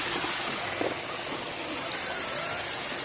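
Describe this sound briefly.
Steady rush and splash of water churning through a shallow play water table, with a couple of sharp knocks along the way.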